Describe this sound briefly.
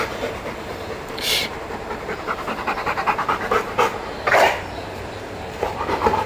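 Rottweiler panting hard and steadily, close up. Scattered sharp clicks break through it.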